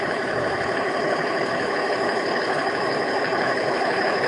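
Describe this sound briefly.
Radio-controlled model bulldozer working a gravel pile, giving a steady engine-like drone.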